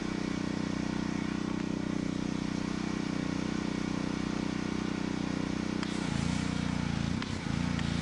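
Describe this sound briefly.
Pressure washer running steadily while foam is sprayed onto a muddy side-by-side.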